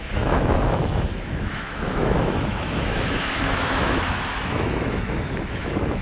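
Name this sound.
wind noise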